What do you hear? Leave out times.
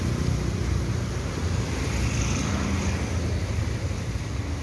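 Steady low rumble of road traffic mixed with the even rushing hiss of a swollen, fast-flowing flooded river.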